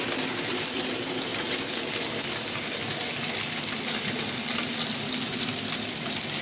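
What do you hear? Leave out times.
N scale model freight train running past on the layout's track: a steady rattle of many small clicks from the wagons' wheels over the rails and points, over a low hum.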